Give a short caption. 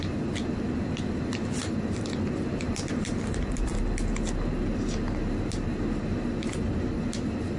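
Stiff paper crackling and clicking in scattered sharp bursts as fingers fold and crease a small red-and-white striped paper cup.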